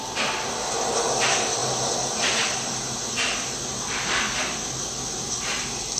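Insects chirring in a faint, steady chorus that swells in even pulses about once a second.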